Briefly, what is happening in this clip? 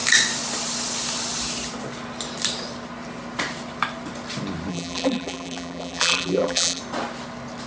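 Scattered clicks and clinks of cutlery and dishes at a seafood-boil dinner table.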